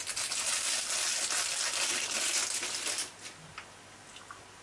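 Wrapper of a chocolate candy crinkling as it is unwrapped by hand, stopping about three seconds in, followed by a few faint ticks.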